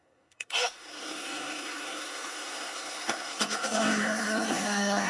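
A grinder starts with a quickly rising whine and runs at a steady high pitch. About four seconds in, its sound grows louder and deeper as it cuts into the sheet-metal housing of the combine's clean grain elevator.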